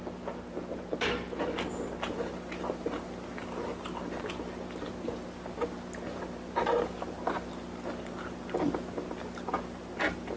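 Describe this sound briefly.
Wooden chopsticks poking and spearing crisp, chili-flake-coated fried dumplings on a wooden cutting board: scattered sharp taps and crackly crunches over a faint hum.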